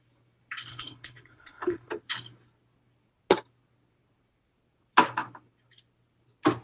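Scattered small clicks and knocks, with a run of short rustling handling noises in the first few seconds. Three sharp knocks follow, the loudest about five seconds in.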